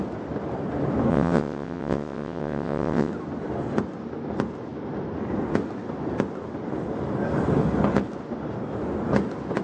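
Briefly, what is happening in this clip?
Aerial fireworks bursting in a continuous barrage.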